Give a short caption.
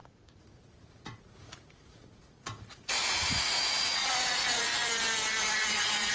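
A few light clicks of handling.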